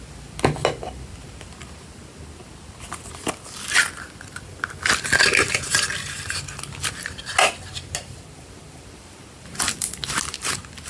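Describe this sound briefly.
Hands squishing and folding glossy glitter slime.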